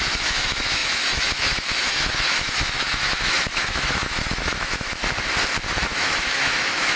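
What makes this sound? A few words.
electric drill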